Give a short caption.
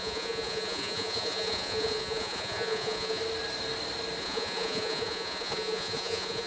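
Steady drone of plant machinery and ventilation in an equipment room, with a constant low hum tone and a faint high whine over the rushing noise.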